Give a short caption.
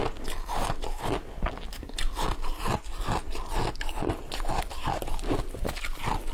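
Close-miked biting and chewing of packed, coloured shaved ice: a quick, continuous run of sharp crunches as the frozen chunks are bitten off and chewed.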